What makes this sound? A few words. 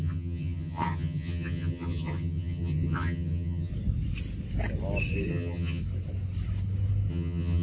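engine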